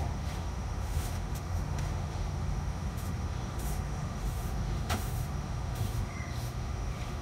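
Paintbrush bristles swishing across a wooden door frame in short, repeated strokes, over a steady low background noise. A single sharp click comes about five seconds in.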